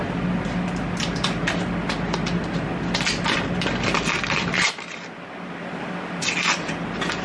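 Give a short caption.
Kitchen handling noises: knocks and clatter as things are moved about and set down.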